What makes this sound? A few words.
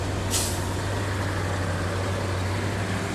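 diesel engine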